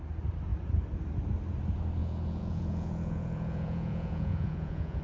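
Road traffic: a motor vehicle engine's steady low hum over a hiss of noise.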